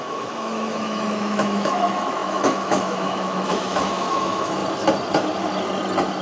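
City tram passing close alongside on its street rails, a steady hum and rumble that swells as it goes by. Several sharp clacks come through the middle and end of the pass.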